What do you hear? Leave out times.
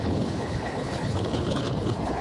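Chennai EMU suburban electric train running along the line, heard from its open doorway: a steady rumble of wheels on the rails with rushing air.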